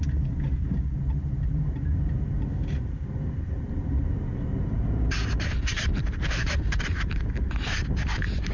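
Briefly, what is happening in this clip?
Steady low road and engine rumble of a car driving, heard from inside the cabin.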